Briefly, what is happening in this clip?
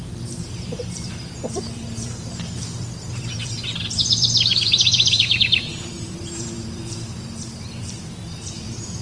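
Small birds chirping over a low steady hum.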